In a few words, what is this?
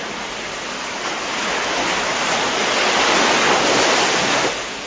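sea waves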